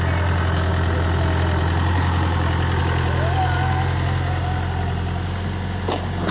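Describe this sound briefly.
Komatsu mini excavator's diesel engine running steadily at a low, even speed.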